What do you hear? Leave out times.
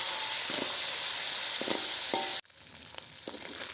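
Salted jambal roti fish frying in hot oil in a wok, with a loud, steady sizzle.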